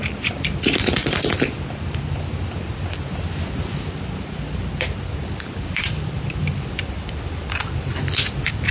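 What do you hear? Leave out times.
Scattered sharp plastic clicks from small lip gloss tubes and caps being handled and opened.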